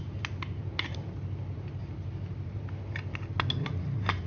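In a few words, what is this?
wrench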